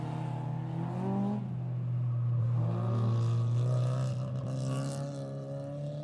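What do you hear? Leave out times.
Racing car engines running hard at a track, their pitch rising and falling as they rev, shift and sweep past.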